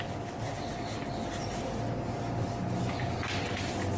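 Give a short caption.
Pencil scratching across drawing paper in quick hatching strokes, shading a drawing.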